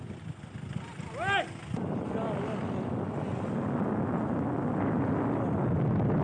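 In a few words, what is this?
motorcycle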